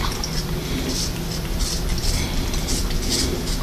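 Cat gnawing and chewing kernels off a corncob: faint, irregular clicks and smacks.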